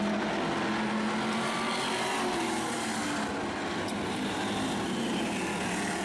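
Engines of demo race cars and pickup trucks running laps together on an oval track, a steady mix of several engines whose pitches drift slowly up and down.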